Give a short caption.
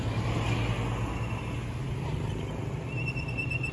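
Street traffic with a city bus driving past close by.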